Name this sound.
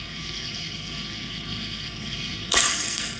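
airsoft rifle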